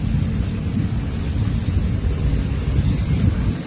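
Low, gusty rumble of wind buffeting the microphone inside a moving ropeway cabin, dropping away sharply just before the end.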